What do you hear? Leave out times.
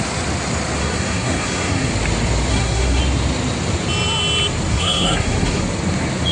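Steady road-traffic noise from a long queue of cars and trucks with their engines running. Short horn toots sound now and then, and one longer, lower horn note comes late on.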